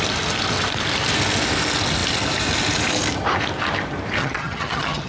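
Water running from a tap into a sink, shut off suddenly about three seconds in, followed by a few light clicks and knocks of small objects being handled at the basin.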